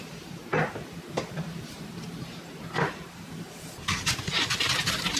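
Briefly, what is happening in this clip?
Kitchen food-prep sounds: utensils clinking against ceramic dishes and a knife cutting through an apple on a plate, heard as scattered clicks and a few longer scraping stretches.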